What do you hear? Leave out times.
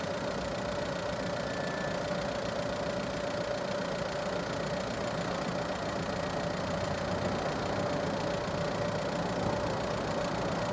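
A steady mechanical hum, like an idling engine.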